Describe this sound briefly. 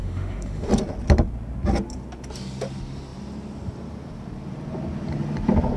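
A vehicle engine running steadily while driving alongside a camel race track.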